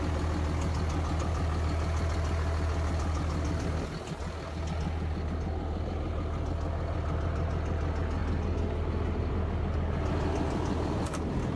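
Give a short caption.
2007 Peterbilt 335 dump truck's diesel engine idling steadily.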